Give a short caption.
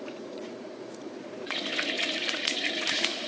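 Eel steaks frying in hot oil in a wok.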